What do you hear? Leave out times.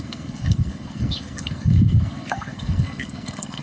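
Water lapping and gurgling against the bamboo poles and floats of a fish-cage raft, with faint scattered drips and small splashes.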